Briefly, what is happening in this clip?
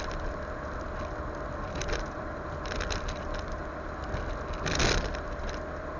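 Road and engine noise inside a moving car on a patched, rough road.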